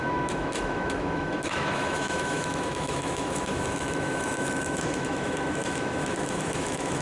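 Stick-welding arc from a NastyCast cast-iron electrode, struck with a few sharp snaps, the loudest just under two seconds in, then crackling steadily as it welds through motor oil and axle grease packed into the groove of a cast iron rotor.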